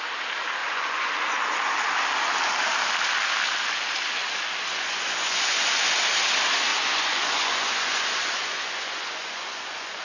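Road traffic noise: a steady rushing of passing vehicles that swells twice, with no low rumble.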